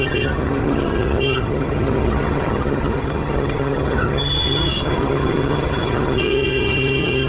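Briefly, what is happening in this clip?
Royal Enfield Standard 350's single-cylinder engine accelerating again and again while riding, pulling cleanly with no misfire, which the rider puts down to a new fuel tank and fuel pump. Over the riding noise, vehicle horns honk in several long, steady blasts.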